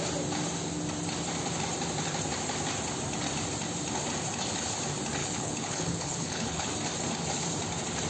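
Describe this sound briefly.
Holztek HT-R3 three-head CNC nesting router running, its spindles cutting chair-seat blanks out of a plywood sheet: a steady mechanical noise with a high whine.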